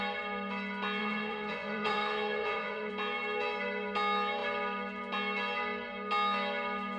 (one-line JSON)
{"title": "Huldange, Luxemburg - Huldange, church, bells", "date": "2012-08-04 20:00:00", "description": "An der Hauptstraße nahe der Kirche. Der Klang der Abendglocken um 20:00 Uhr begleitet vom Straßenverkehr vorbeifahrender Fahrzeuge. Wenn man aufmerkam hinhört, bemerkt man das an- und auschwingen der Glocke im Glockenturm.\nAt the main street nearby the church. The sound of the church bells at 8 p.m.accompanied by the traffic sound of cars passing by. If you listen careful you can hear the swinging of the bell in the bell tower.", "latitude": "50.16", "longitude": "6.01", "altitude": "522", "timezone": "Europe/Luxembourg"}